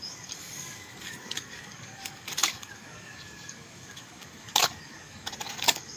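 A few sharp clicks and taps over a quiet outdoor background, loudest about four and a half and five and a half seconds in, as hands handle lettuce seedlings in plastic net cups set in a foam hydroponic board.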